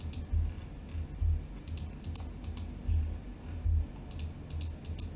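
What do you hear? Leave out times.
Computer mouse and keyboard clicks in about four small bunches of quick clicks, with soft low thumps between them, as images are selected one after another.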